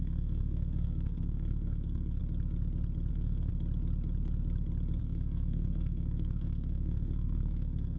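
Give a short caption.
A freshly restored 1937 Terraplane Six's inline-six flathead engine running at a steady idle, heard close at the tailpipe.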